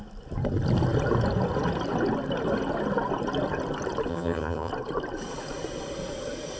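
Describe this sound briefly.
Scuba diver breathing through a regulator underwater.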